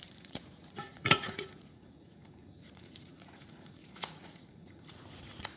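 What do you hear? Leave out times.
Clear plastic wrapping being crinkled and torn off bars by hand, in irregular bursts.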